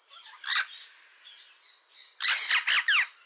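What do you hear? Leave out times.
Parrot squawking.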